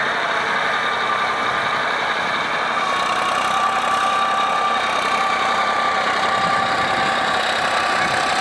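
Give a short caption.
Tractor engine running steadily as the tractor ploughs the field.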